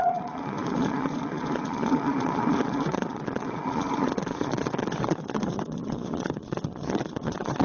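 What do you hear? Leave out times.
Off-road vehicle driving over a rough dirt track: the engine runs under a noisy mix of frequent knocks, and its note comes and goes.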